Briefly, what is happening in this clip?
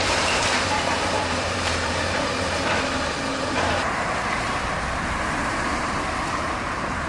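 Tracked excavator's diesel engine running steadily.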